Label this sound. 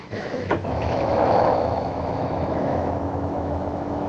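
door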